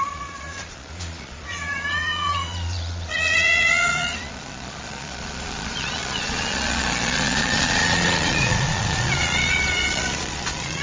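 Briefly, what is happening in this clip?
Stray cats meowing over and over, about a dozen short rising-and-falling meows, begging to be fed.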